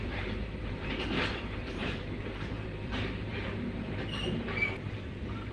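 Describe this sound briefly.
Lovol FR150-7 crawler excavator travelling on its tracks.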